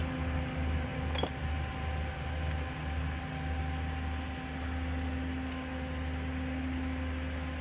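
Skid steer's diesel engine running steadily, a low rumble with a steady hum over it. One sharp click about a second in.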